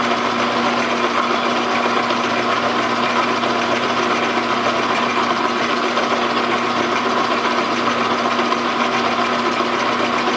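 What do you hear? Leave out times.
Metal lathe running steadily with a constant motor hum, its chuck spinning a brass bar while a twist drill in the tailstock drills a hole into it.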